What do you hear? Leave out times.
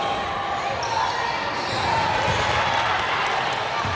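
Spectators and players chattering in a gym that echoes, with a basketball bouncing on the hardwood court as a player dribbles at the free-throw line.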